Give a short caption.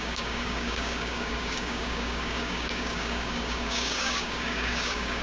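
Paracord being handled and pulled through while a cobra knot is tied by hand.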